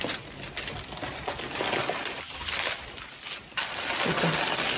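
Thin plastic shopping bag and plastic pastry wrappers rustling and crinkling as they are handled, with a louder crinkle about four seconds in.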